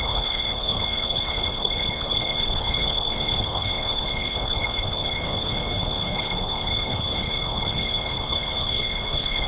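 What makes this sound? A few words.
cricket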